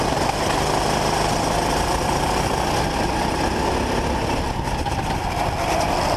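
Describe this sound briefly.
Go-kart engine running hard at racing pace, its pitch rising and falling as the kart accelerates out of corners and slows into them, over a heavy rumble of wind on the microphone.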